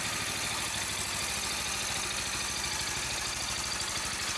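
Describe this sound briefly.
Sinnis Retrostar 250's air-cooled single-cylinder four-stroke engine idling steadily.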